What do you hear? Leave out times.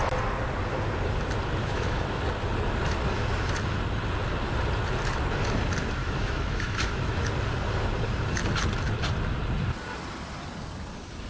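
Rushing wind and road-traffic noise picked up while riding a bicycle along a road, with a heavy low rumble.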